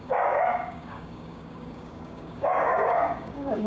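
A dog barking twice, about two seconds apart.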